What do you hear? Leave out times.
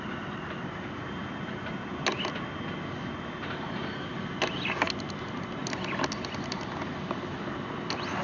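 Bombardier R179 subway train approaching slowly on the track.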